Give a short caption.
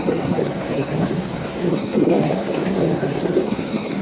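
Thunderstorm.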